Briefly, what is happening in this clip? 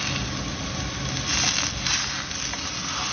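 Beef sizzling on a hot ridged grill pan, a steady frying hiss with a few louder surges.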